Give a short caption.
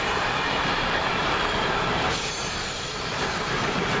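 Electric-hauled intermodal freight train of container and swap-body wagons rolling past close by, a loud steady rumble and clatter of wheels on the rails with high-pitched wheel squeal running over it.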